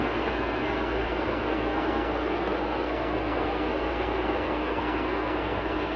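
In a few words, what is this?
engine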